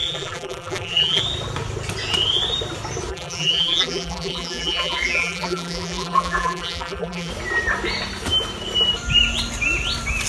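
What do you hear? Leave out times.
Birds chirping and singing: repeated short rising whistled notes and quick runs of notes, from more than one bird.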